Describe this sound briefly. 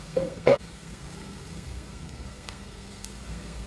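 Stir-frying in a pan: a spatula knocking and scraping against the pan while oil sizzles.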